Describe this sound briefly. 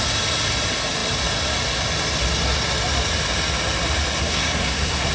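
Steady rushing noise of city road traffic.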